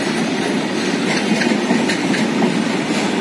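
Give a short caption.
Freight train of loaded flat wagons rolling past at close range: steady rumble of steel wheels on rails, with a continual clickety-clack of wheels crossing rail joints.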